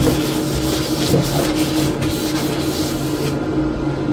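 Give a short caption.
Paper towel rubbing back and forth over a ridged stainless-steel air fryer tray, wiping off the factory polishing compound.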